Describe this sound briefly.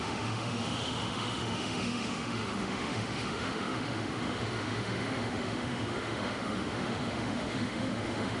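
Jet aircraft engines running on a carrier flight deck.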